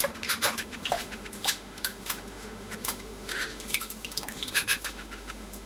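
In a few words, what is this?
water dripping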